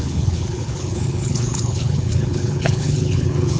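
Steady low hum of a running engine, with a few faint clicks and a short hiss near the end.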